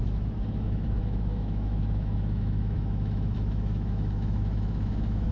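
Sailing yacht's inboard engine running steadily under way, a low, even drone.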